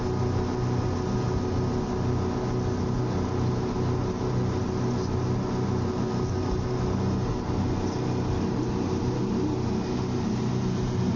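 A speedboat's outboard motor running steadily at speed, over the rush of water churned up in the wake.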